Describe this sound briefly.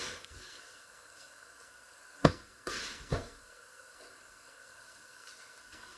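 Handling knocks: a short hiss.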